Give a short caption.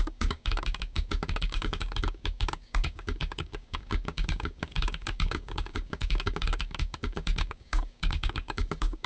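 Typing on a NuPhy Air96 low-profile mechanical keyboard with Gateron x NuPhy Wisteria switches and nSA PBT keycaps.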